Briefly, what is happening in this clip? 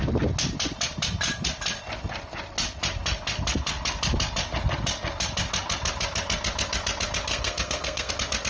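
Single-cylinder Lister stationary engine running in a motorbike frame.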